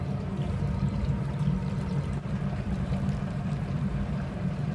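Chicken deep-frying in a vat of hot oil, the oil bubbling and sizzling steadily over a constant low hum.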